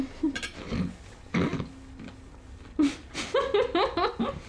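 A woman's embarrassed laughter in short bursts, breaking into a quick run of giggles about three seconds in.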